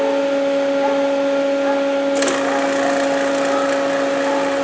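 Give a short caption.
Robinair 15600 rotary-vane vacuum pump, fitted as the replacement pump in a Robinair Cooltech 34134Z A/C recycling machine, starting up to pull a vacuum: a click.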